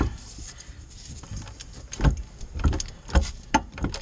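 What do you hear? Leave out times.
Hand ratchet wrench turning a brake caliper bolt, with metallic clicks and clinks of the tool against the caliper.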